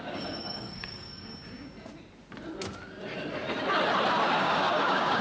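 Studio audience laughter that swells loud about three and a half seconds in. Before it there is a brief high steady tone and a sharp click.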